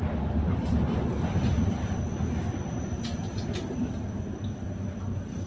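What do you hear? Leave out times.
Tram running along street track, heard from on board: a steady low rumble with scattered clicks and rattles.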